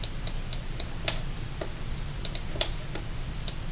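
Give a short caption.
Irregular clicking of computer keyboard keys and mouse buttons, with a steady low hum underneath.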